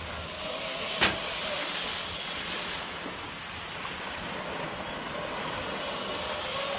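Steady rushing hiss of a cable-towed wakeboard skimming across lake water, mixed with wind, with one sharp click about a second in and a faint thin whine near the end.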